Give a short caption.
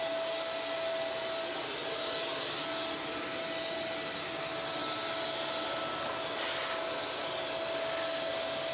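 Shark upright vacuum cleaner running steadily with a constant motor whine as it is pushed over a bare concrete floor. Occasional brief clicks come through as grit is sucked up.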